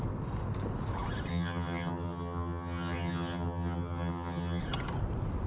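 Steady low rushing of water from a sewer discharge churning into the bayou, with a sharp click about four and a half seconds in.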